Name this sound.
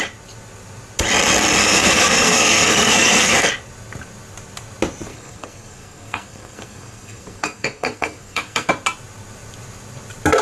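food chopper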